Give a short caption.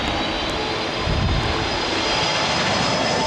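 Jet airliner's engines on landing approach.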